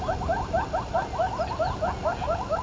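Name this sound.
animal call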